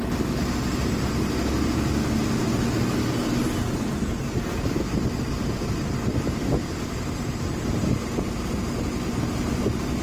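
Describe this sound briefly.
Diesel engine of a BharatBenz bus running at cruising speed, heard from the front cabin, with a steady low rumble and road noise.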